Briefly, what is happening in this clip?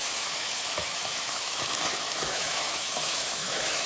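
Ground beef sizzling steadily in hot fat in a frying pan, with a spatula scraping and stirring through the meat to break it up.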